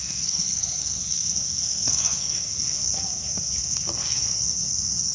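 Steady high-pitched buzzing chorus of insects such as crickets, with a few faint taps scattered through it.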